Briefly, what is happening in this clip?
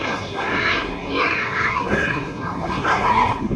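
Children's voices chattering and calling out, high-pitched and continuous.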